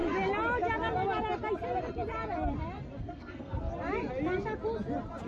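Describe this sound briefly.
Crowd chatter: many voices talking over one another, with no single speaker standing out.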